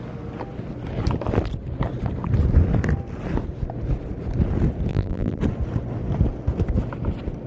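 Handling noise from a camera being moved around by hand: fabric rustling against the microphone, with many irregular knocks and bumps. A steady low hum runs underneath.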